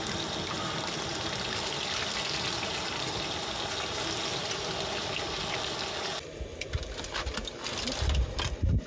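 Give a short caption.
Steady hissing and sizzling of dough frying in hot oil on a propane-fired disc griddle.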